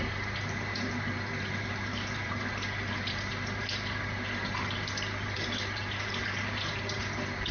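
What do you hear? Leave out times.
Kitchen tap running into a stainless-steel sink while a green apple is rinsed under it.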